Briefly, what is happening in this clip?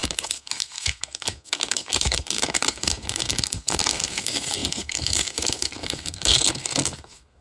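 Wrapper of a Topps Holiday baseball card pack crinkling and tearing as it is opened by hand, in long stretches of crackling broken by a couple of short pauses.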